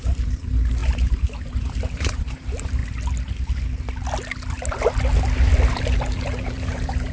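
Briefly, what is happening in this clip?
Small lake waves lapping and splashing at the shoreline, with irregular light drips and slaps.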